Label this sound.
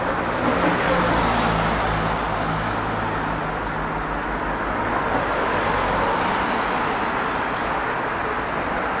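road traffic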